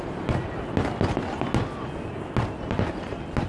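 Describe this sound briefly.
Aerial firework shells bursting.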